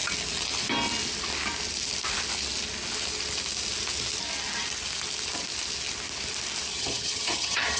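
Dried chile peppers toasting on a hot flat-top griddle with a steady light sizzle. Metal tongs scrape and click against the steel griddle as the chiles are turned, with a few sharp strikes near the end.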